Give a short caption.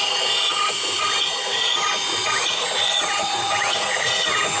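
High-speed CNC router spindle running with a small end mill cutting a pocket into a box-mod enclosure, a steady whine with a regular scraping cut.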